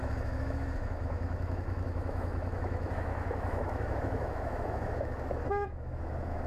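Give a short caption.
Adventure motorcycle engine running at low speed, with tyre and wind rush as it rides over a wet, rutted gravel road.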